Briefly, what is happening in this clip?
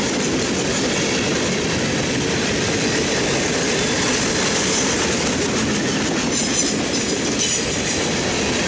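Freight cars of a mixed freight train rolling past close by: a steady, loud rumble of steel wheels on the rails.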